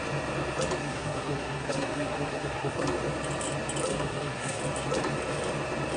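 Small bench lathe running at low speed while a 1/8 Whitworth hole is tapped: a steady motor hum with a quick pulse in it and a sharp click about once a second.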